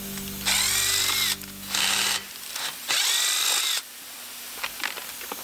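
Electric power drill run in three short bursts, the motor whine rising and then falling with each trigger pull, followed by a few light clicks.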